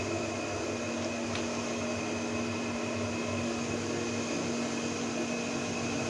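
Steady mechanical hum with a faint high whine, unchanging throughout.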